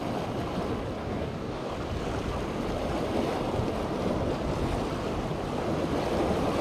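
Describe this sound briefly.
Waves washing and breaking at a rough inlet, with wind on the microphone.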